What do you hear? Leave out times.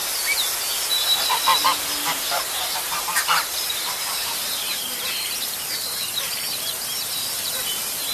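Many small birds chirping and calling in woodland.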